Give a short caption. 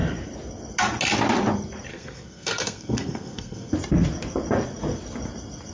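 Spatula scraping and knocking against a steel kadai as thick cashew dough is stirred and folded, in several separate strokes. Crickets chirp steadily behind.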